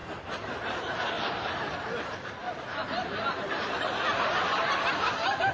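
Studio audience laughing, swelling to its loudest about five seconds in and dropping away just before the end.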